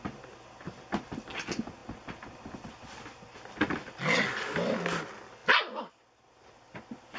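Aussie labradoodle puppies play-fighting: scuffling and small knocks throughout, with a burst of puppy barks and growls about four seconds in that ends in one sharp, loud sound.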